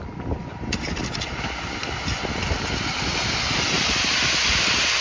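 Ready-mix concrete mixer truck running, with wet concrete sliding down its chute; a hiss builds from about a second in and is loudest near the end.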